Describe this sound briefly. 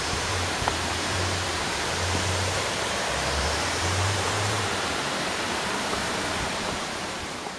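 Steady rushing of a small woodland waterfall cascading down a rocky stream.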